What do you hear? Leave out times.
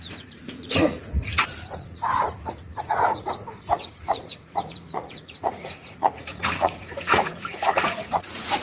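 Farmyard birds chirping in quick, repeated high calls, with fowl clucking and scattered knocks and clatter throughout.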